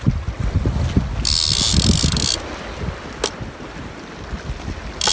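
A heavy shark-fishing reel buzzing in two bursts of about a second each, its ratchet clicking rapidly as line runs through it. Wind rumbles on the microphone underneath, with a couple of sharp clicks.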